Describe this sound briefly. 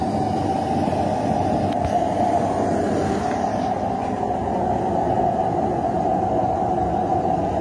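Home-made diesel burner running: a spray gun blows atomised diesel into a slotted steel tube and the flame burns with a loud, steady rushing sound that has a hum in it.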